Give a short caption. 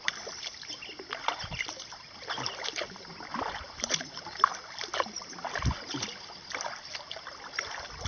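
Kayak paddle dipping and splashing in calm water, stroke after stroke, with water dripping off the blades, over a faint steady high-pitched background.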